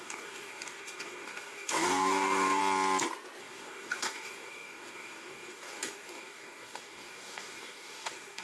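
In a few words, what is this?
desoldering gun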